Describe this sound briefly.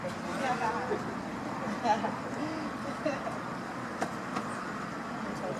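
Indistinct voices talking in short bursts over a steady background of vehicle noise.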